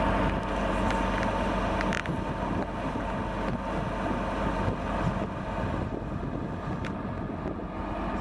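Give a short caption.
Caterpillar hydraulic excavator's diesel engine running steadily, heard close to its engine compartment.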